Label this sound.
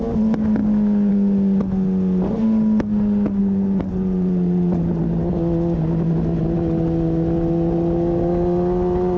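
motorcycle engine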